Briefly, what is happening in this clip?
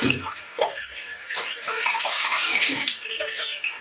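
Running tap water and irregular splashing as a face is rinsed clean after a wet shave.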